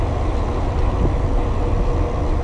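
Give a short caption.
Wind rumbling over the microphone of a camera on a moving e-bike, mixed with tyre noise on pavement.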